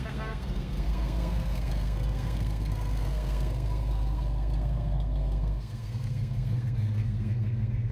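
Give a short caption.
Classic muscle cars and hot rods driving past one after another, their engines and exhausts running loud and deep.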